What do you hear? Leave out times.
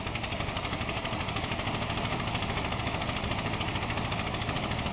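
Engine-driven rice thresher running steadily while threshing rice stalks, a loud mechanical din with a fast, even pounding beat from its engine.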